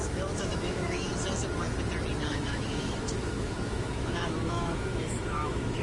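A loud, steady low rumble of machinery noise, with faint voices in the background.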